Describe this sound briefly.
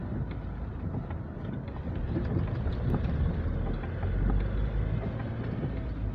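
A road vehicle driving, a steady low engine and road rumble.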